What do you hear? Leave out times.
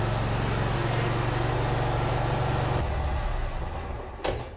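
John Deere Z-Trak zero-turn mower's engine running.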